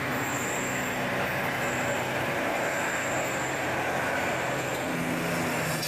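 Slow-moving jammed traffic: the low diesel hum of a tour bus and other vehicles running at crawling speed over a steady wash of road noise. A short sharp click comes near the end.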